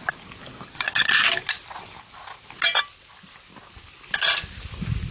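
Clinking and crackling from a plastic feeding plate heaped with dry kibble and tuna as several cats eat from it, in three short bursts. A low rumble builds near the end.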